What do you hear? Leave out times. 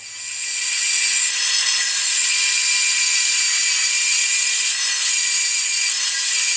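Clarke CBS45MD metal-cutting band saw cutting through a steel knife blank: a steady, high hissing whine with faint steady tones beneath.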